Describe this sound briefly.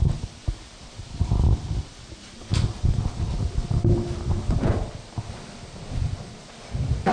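Handling noise from a handheld microphone being passed along and picked up: several irregular low thumps and rubbing rumbles.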